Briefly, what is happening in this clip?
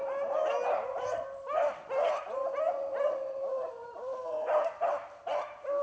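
A pack of beagles baying and barking continuously, several voices overlapping, in full cry as they run a rabbit.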